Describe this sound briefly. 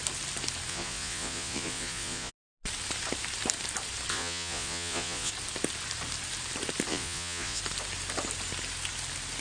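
Steady rain falling, with many sharp drop ticks over an even hiss.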